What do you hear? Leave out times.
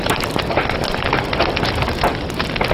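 Wood fire of burning logs: a steady hiss of flames with frequent, irregular sharp crackles and pops.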